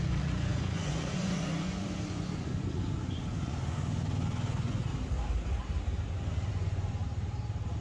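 A motor vehicle's engine running, rising and falling in level and loudest about four to five seconds in.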